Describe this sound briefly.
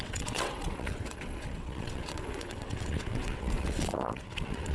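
Mountain bike rolling over a dirt trail, with wind buffeting the bike-mounted camera's microphone and scattered clicks and rattles from the bike.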